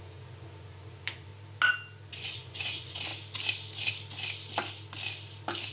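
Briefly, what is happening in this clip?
Coriander seeds pouring into a dry clay kadai.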